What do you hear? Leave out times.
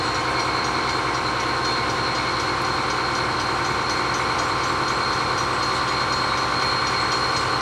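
Narrow-gauge steam locomotive No. 152 running slowly toward the camera and past, pulling its coaches. It makes a steady mix of rumble and hiss without separate chuffs.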